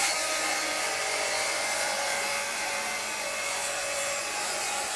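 FLEX FX2141R 24-volt brushless rear-handle circular saw with a 7-1/4-inch blade cutting a 45-degree bevel through pressure-treated 2x lumber. The blade runs under load, a loud, steady whine over the rasp of wood being cut.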